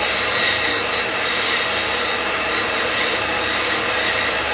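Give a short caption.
Wood lathe motor running steadily while a hand chisel scrapes and cuts the spinning wooden spindle.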